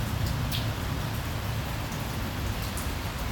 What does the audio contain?
Soundscapes > Nature
Thunderstorm From Outdoors On Balcony With Traffic
This was recorded fairly near a main road and airport (and loads of cats so theres a few meows in there)